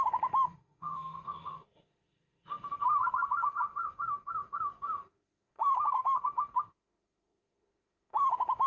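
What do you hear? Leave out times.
Zebra dove (perkutut) cooing.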